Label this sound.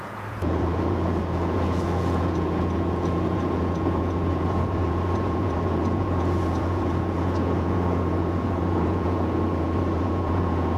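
car exhaust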